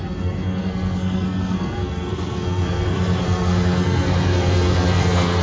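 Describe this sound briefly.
Diesel engine of a Krone self-propelled mower running steadily as the machine cuts a crop, a low, even hum over a broad mechanical noise.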